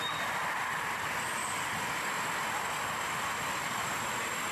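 Steady outdoor background ambience: an even hiss with a faint high steady whine above it, and no distinct events.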